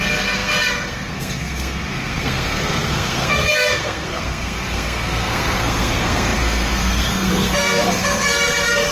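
Street traffic with vehicle horns over a steady low engine rumble, with one short loud honk about three and a half seconds in and longer horn tones near the end.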